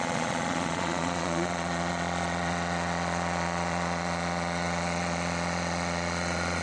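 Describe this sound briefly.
Citroën/Peugeot 1.4 HDi (8HX) four-cylinder common-rail diesel with Siemens injection idling steadily in the engine bay, freshly rebuilt and reinstalled.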